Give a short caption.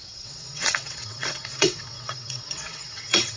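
Irregular sharp snaps and knocks, a dozen or so.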